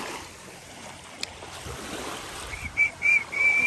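Small waves washing softly onto a sandy shore, a steady hiss that swells and eases. Near the end a high whistle sounds three short times and then once longer, louder than the surf.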